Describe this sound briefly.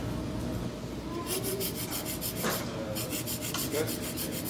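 Hand nail file rasping back and forth across powder-coated coffin-shaped nails in repeated short bursts of quick strokes, roughing in their shape. A low steady hum runs underneath.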